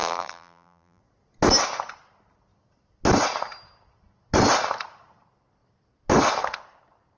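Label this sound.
pistol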